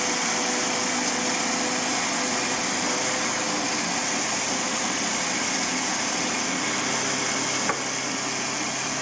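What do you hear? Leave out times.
Countertop blender running steadily, grinding soaked brown rice and beans into a thick dosa batter made with very little water.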